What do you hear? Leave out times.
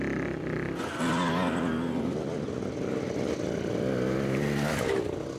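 Classic enduro dirt bikes riding past one after another, their engines revving and changing pitch as each one goes by.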